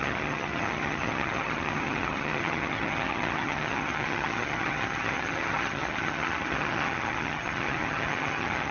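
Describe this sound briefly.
Diesel-engine-driven rice mill running steadily under load, the engine and the milling machine's huller working together as paddy is fed through.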